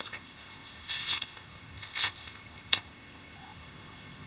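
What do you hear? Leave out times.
Hot bearing-steel knife blade being quenched and swished in a water trough.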